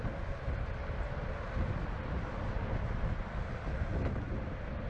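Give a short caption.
Electric skateboard on the move: a low rumble of the wheels on asphalt and wind on the microphone, with the whine of its direct-drive motors drifting slowly up and down in pitch with speed.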